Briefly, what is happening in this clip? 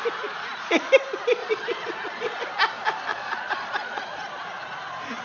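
Rhythmic chuckling laughter in two runs of short, even pulses.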